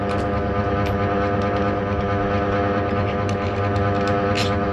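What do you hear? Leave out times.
A steady hum made of several held tones, with scattered light metallic clicks and taps from the small parts of a PCP air rifle's trigger unit being handled and worked with a pin.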